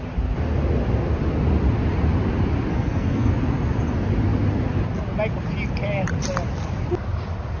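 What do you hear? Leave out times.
Low, steady outdoor rumble on a riverbank.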